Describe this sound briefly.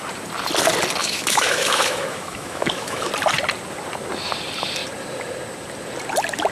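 Juvenile tarpon splashing and swirling at the surface of a shallow creek as they strike at a surface fly.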